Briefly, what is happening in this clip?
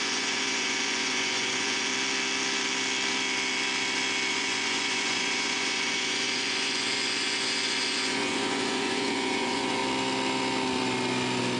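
1967 Evinrude Fisherman 6 hp two-stroke outboard running under way at a steady speed.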